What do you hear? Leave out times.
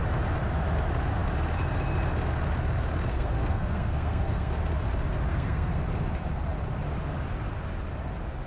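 Steady road and engine noise from a motorbike riding along a city street, picked up by a camera mounted on the bike, with a heavy low rumble.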